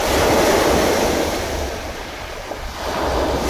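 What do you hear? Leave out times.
Small Baltic Sea waves breaking and washing up a sandy shore.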